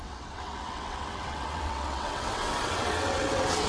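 Temsa HD motorcoach running, its engine and road noise growing steadily louder.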